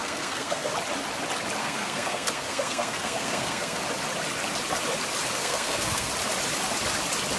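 Running water of a stream: a steady, even rush of flowing water.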